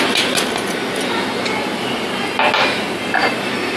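Small glass bowl clinking against a larger glass mixing bowl as ground spice mix is tipped out of it: three quick clinks in the first half second, a couple of fainter ones after, then another short clatter about two and a half seconds in.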